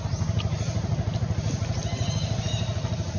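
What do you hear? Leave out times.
Steady low rumble of an idling engine, a fast even pulse, with a few short high chirps and clicks above it.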